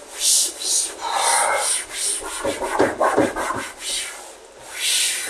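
A cloth wiping the inside of a cupboard, several irregular rubbing strokes one after another.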